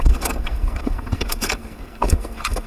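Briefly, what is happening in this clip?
Irregular clicks, taps and knocks of hands working inside the open chassis of a Compaq Portable computer, taking out its floppy drives.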